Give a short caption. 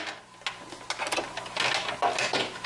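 Electrical cord being unwound from around a sewing machine: the cable and its plugs rustling and knocking against the machine in irregular clicks.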